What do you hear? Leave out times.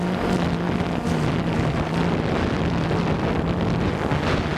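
DJI Phantom 2 Vision+ quadcopter's motors and propellers buzzing steadily from close by, their pitch wavering as the motor speeds shift.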